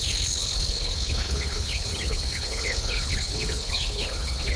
磺溪, 萬壽里 Jinshan District - Bird calls
Next to the stream, Bird calls
Zoom H4n+Rode NT4 ( SoundMap 20120711-22)